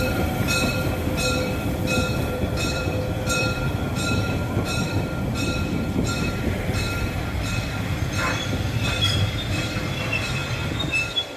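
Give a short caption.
Narrow-gauge railway carriages rolling past close by, with a steady low rumble of wheels on rail.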